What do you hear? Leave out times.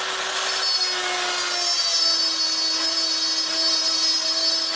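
Plunge router running steadily at high speed while routing a mortise in a wooden rail.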